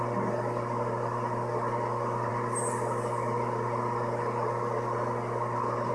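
A steady mechanical hum over a low noise haze, with faint high chirps about two and a half seconds in and again near the end.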